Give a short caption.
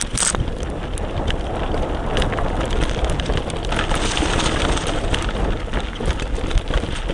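Mountain bike ridden over a rocky dirt trail, heard through a front-mounted camera: wind rumble on the microphone over a constant rattle and crunch of tyres on loose stones. A few sharper knocks stand out.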